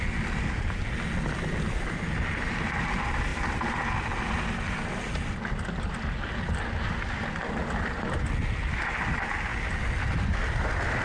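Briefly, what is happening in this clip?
Mountain bike rolling along a dirt singletrack: wind rushing over the camera microphone, with the rumble and rattle of the tyres and bike over the trail.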